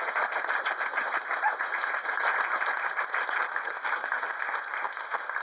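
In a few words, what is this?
applause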